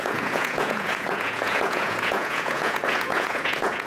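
Audience applauding: dense, steady clapping with many sharp single claps standing out.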